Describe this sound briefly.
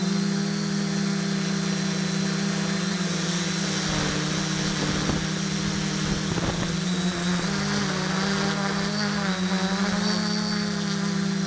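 A 650-class multirotor drone's electric motors and propellers, recorded from the drone's own camera.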